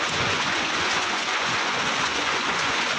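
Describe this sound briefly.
Steady rain falling on trees and foliage: an even hiss of countless drops with no letup.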